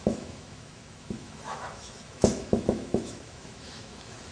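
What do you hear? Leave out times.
Marker writing on a whiteboard: a string of irregular taps and short strokes as the pen meets the board.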